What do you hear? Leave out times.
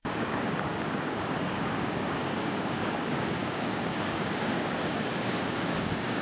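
Muddy flash-flood runoff rushing and churning down a dirt track and gully in a steady, loud roar of water, with wind buffeting the microphone.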